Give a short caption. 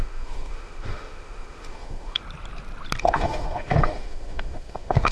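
Water sloshing and gurgling around a diver's action camera as it moves between the surface and underwater, with irregular splashes and bubbling.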